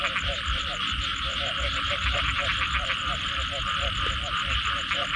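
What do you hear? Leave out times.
Dense chorus of many frogs calling at once, steady throughout: fast pulsed croaking under a continuous, higher trilling din.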